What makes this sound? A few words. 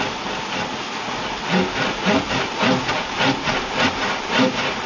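hand saw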